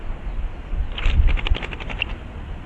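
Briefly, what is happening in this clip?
A bird calling at a woodland water hole.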